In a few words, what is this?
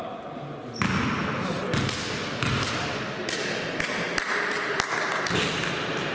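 basketball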